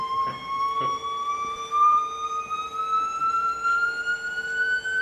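A single pure tone sounded by a high-voltage plasma flame acting as a speaker, fed by an amplifier-modulator, gliding slowly and steadily upward in pitch like a frequency sweep. A fainter steady lower hum runs beneath it.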